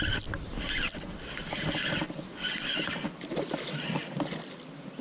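A hooked smallmouth bass being reeled in and splashing at the surface beside the boat, heard as short bursts about a second apart.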